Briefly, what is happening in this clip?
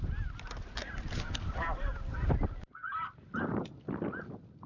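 Snow geese calling: many short, high honks repeating and overlapping.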